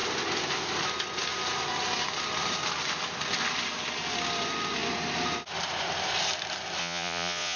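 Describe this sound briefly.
Cat 299D compact track loader running hard with its mulching saw head grinding cedar trees and brush: a steady engine drone under the noise of wood being shredded.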